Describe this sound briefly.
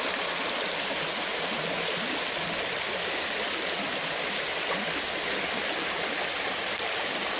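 Shallow creek water running over gravel riffles, a steady rushing.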